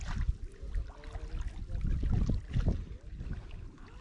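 Water sloshing and splashing around someone wading in shallow water while working a cast net, with a few louder splashes about two to three seconds in.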